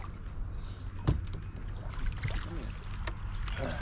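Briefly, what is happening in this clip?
A hooked bass being played beside a boat and scooped with a landing net: scattered splashes and clicks of gear handling over a steady low wind rumble on the microphone.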